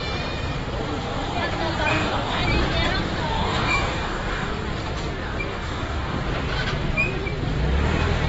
日新市場, Dali Dist., Taichung City - vendors peddling
traditional market, traffic sound, vendors peddling, Binaural recordings, Sony PCM D100+ Soundman OKM II
Taichung City, Taiwan, 19 September, 10:30